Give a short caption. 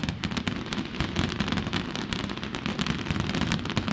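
Fireworks display: a dense, continuous barrage of aerial shell bangs and crackle.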